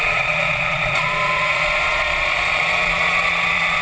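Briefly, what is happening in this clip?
Yamaha FZ1 inline-four motorcycle engine pulling steadily at road speed, under a steady rush of wind noise.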